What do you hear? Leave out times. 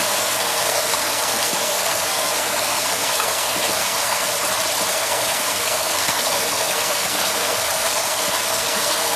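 Water pouring from a pipe into an aquaponics fish tank, a steady splashing stream churning the surface.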